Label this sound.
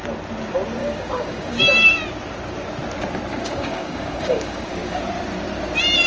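cat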